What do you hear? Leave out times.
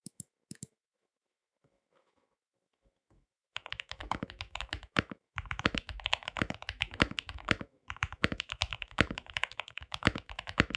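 Mechanical keyboard being typed on: a KBD67 Lite R3 in a stacked acrylic gasket-mount case with an acrylic plate, lubed KTT Strawberry linear switches and doubleshot ABS Cherry-profile keycaps.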